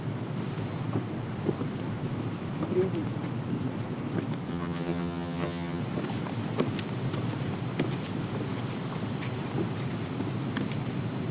Neringos sav., Lithuania - On the Way to the Beach
Recordist: Raimonda Diskaitė
Description: On the way to the beach on the dunes. The recorder was placed on a wooden path. Grasshoppers, waves and tourists passing by. Recorded with ZOOM H2N Handy Recorder.
July 2016